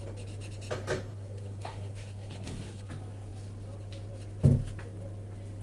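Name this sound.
marker pen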